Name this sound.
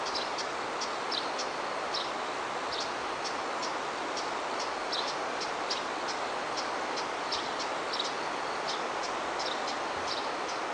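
insects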